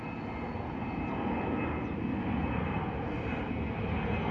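A fixed-wing airplane's engines running close by, the roar swelling over the first couple of seconds and then holding loud, with a steady high whine over it.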